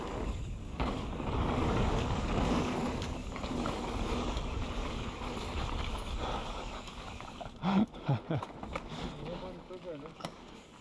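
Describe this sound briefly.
Mountain bike ridden fast down a dirt trail, heard from a camera on the bike or rider: steady wind rush on the microphone and tyres rolling over dirt and loose stones, with frequent knocks and rattles from bumps.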